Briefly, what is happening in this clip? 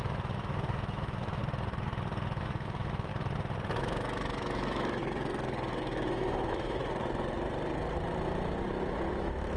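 Small single-cylinder engine of a go kart running steadily while riding.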